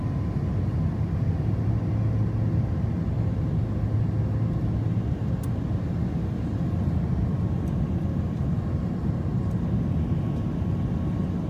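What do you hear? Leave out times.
Jet airliner cabin noise on final approach, heard from a window seat by the engine: a steady low rumble of engines and rushing air with a faint steady high tone.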